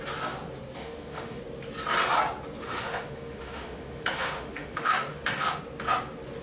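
Spoon scraping and pressing blended gazpacho through a mesh sieve: irregular scraping strokes, several in a row in the second half.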